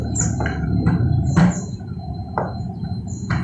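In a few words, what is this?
bird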